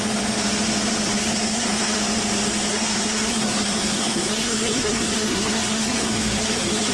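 Slitter rewinder running steadily as it slits coated paper into narrow strips and rewinds them onto small rolls: a constant low hum under an even hiss.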